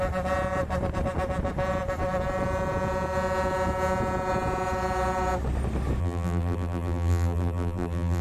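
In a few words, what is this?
truck horn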